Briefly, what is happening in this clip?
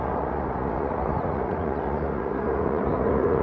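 Airbus A330-200F freighter's twin turbofan engines during takeoff: a steady jet engine noise with faint whining tones, growing slowly louder.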